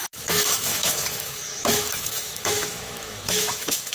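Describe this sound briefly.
Blade chopping into the wall of a green bamboo culm to cut an opening.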